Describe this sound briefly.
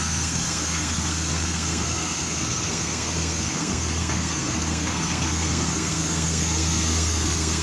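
Diesel engines of a PNR diesel multiple unit running under load as the train pulls out and passes close.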